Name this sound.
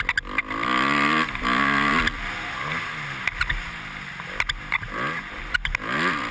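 dirt bike engine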